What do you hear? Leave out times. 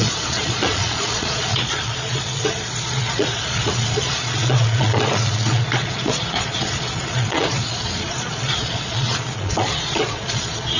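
A spatula stirring chopped onion and tomato frying in oil in a small non-stick kadai: irregular scrapes and taps against the pan over a low steady sizzle, as the tomatoes cook down.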